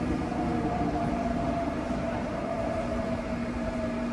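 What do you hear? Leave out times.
Subway car cabin noise while the train is running: a steady rumble of wheels on rail with a motor whine that falls slowly in pitch.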